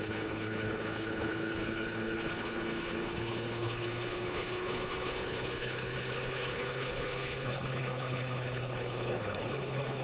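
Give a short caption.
Kawasaki Z900RS's inline-four engine running through a full-system exhaust while cruising in a road tunnel. The engine note slowly rises and falls.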